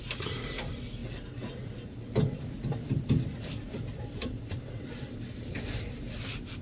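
Hands handling wiring and connectors at a furnace control board: faint rubbing with a few scattered small clicks of wire and plastic.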